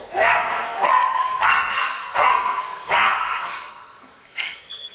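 A dog barking: five sharp barks over about three seconds, then two fainter ones near the end.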